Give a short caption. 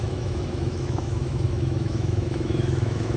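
A steady low motor hum runs throughout.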